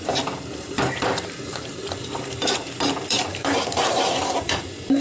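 Spatula stirring a thick paneer masala in a frying pan: irregular clicks and scrapes of the spatula against the pan, about eight of them, over a faint background hiss.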